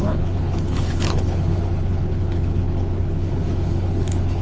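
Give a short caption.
A steady low hum.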